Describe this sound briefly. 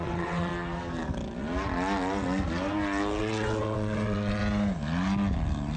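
Engine of a 103-inch Pilot-RC Laser radio-controlled aerobatic plane (GP-123 engine) running in flight.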